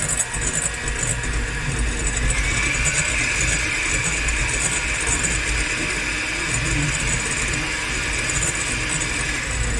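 Electric hand mixer running steadily, its twin beaters whisking a batter of eggs, sugar and oil in a glass bowl; it stops right at the end.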